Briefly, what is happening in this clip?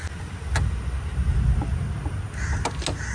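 Crows cawing repeatedly, over a low rumble. Sharp metallic clicks and knocks come from hand work on the car's radiator hose clamps and fittings.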